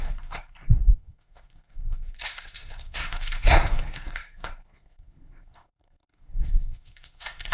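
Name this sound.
card pack wrapper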